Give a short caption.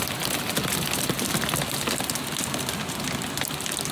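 Hail falling on paving and canal water: dense sharp ticks of hailstones over a steady patter.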